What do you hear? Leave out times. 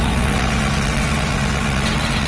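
New Holland tractor's diesel engine running steadily while its front loader arm is worked.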